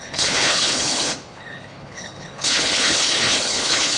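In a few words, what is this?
leek peeling machine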